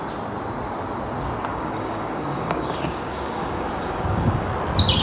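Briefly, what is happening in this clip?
Woodland birds singing faintly, short repeated phrases and trills over a steady outdoor hiss.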